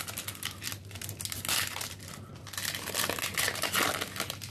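Foil wrapper of a 2021 Score football card pack crinkling and tearing as it is pulled open by hand. The crackling comes in uneven spells, loudest about two seconds in and again from about three to four seconds in.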